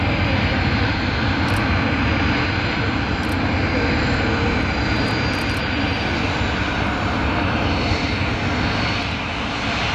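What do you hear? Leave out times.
Boeing 737-800's CFM56-7B turbofan engines running at taxi power as the jet taxis, a steady whine over a continuous rumble.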